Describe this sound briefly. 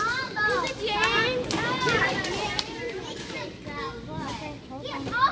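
Children's excited, high-pitched voices, shouting and squealing in play, in two spells with a lull between.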